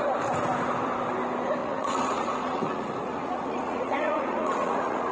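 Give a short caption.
Badminton hall ambience: a steady hubbub of background voices over a low constant hum.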